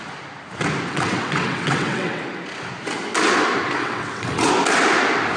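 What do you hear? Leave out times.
Squash rally: the rubber ball struck by rackets and smacking the court walls in a quick run of sharp hits, each echoing off the walls.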